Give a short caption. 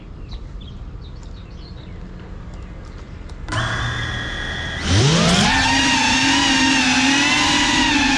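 GEPRC Cinelog 35 6S cinewhoop's brushless motors and propellers.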